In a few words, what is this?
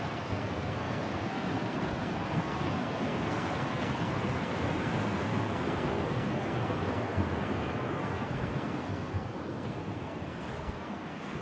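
stream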